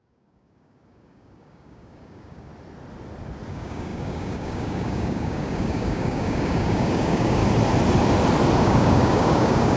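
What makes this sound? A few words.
ambience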